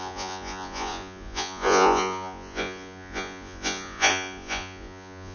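Spoon stirring a thick banana and cocoa batter in a bowl: irregular sharp clicks of the spoon against the bowl, with a longer scrape about one and a half seconds in.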